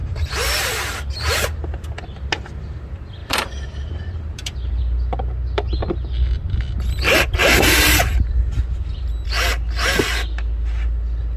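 A cordless drill run in several short trigger bursts, its motor spinning up and back down each time, backing out long screws from a car's air filter box lid. A sharp click comes a little after the first bursts, and a steady low hum sets in about halfway through.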